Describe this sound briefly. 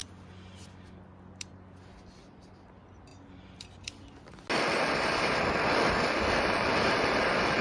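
A few sharp clicks from a hand crimping tool closing on an MC4 connector's metal pin.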